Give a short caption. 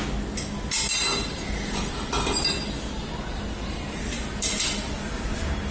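Metal parts of a satellite dish mount clinking and knocking as a tube is handled and fitted to its bracket: a handful of sharp clinks spread out.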